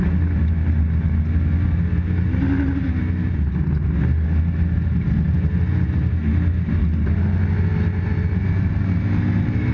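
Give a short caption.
Toyota Corolla GT rally car's engine heard from inside the cabin, driven hard and revving up and down through the gears on a snowy special stage, with tyre and road noise.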